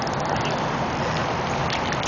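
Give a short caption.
A hooked fish splashing at the pond surface.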